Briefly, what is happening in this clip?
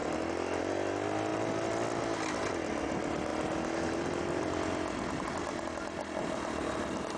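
Engines of two small motorcycles on the move, a Suzuki DS80 two-stroke dirt bike and a Honda ZB minibike. The engine pitch climbs and drops several times as they accelerate and ease off.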